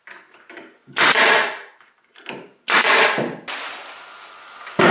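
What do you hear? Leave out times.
Pneumatic nailer firing six sharp shots, each with a short fading tail, as it nails a board down onto a wooden cabinet.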